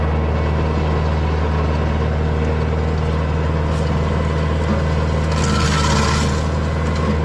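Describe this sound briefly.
Diesel engine of a Kioti DK40SE tractor running steadily, driving a Woodland Mills WG24 PTO stump grinder.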